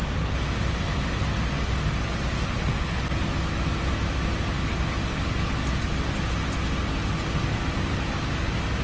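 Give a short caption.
Steady low machine hum and rumble throughout.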